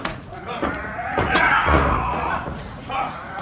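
A person's long, drawn-out shout in the wrestling arena, with a sharp knock partway through.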